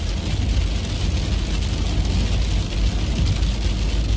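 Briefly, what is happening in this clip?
Inside a moving car's cabin in rain: a steady low rumble of engine and tyres on the road, with the hiss of rain on the windscreen.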